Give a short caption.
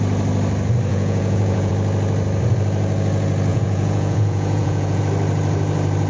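Open-frame diesel generator set running at a steady governed speed, a constant low engine drone.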